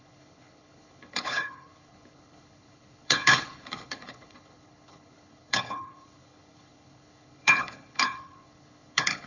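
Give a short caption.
Metal kitchenware clanking and clinking, about a dozen sharp knocks at irregular intervals, several ringing briefly, over a steady low hum.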